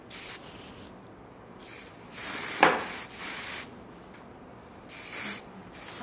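Aerosol hairspray can sprayed in a series of short bursts of hiss, about six in all: one near the start, a longer run of spritzes from about one and a half to three and a half seconds in, and two more near the end.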